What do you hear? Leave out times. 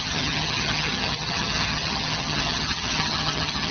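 Homemade table circular saw, belt-driven by a stationary diesel engine, running steadily while its blade cuts lengthwise through waru (sea hibiscus) logs and slabs. The engine's steady running sits under the continuous hiss of the blade in the wood.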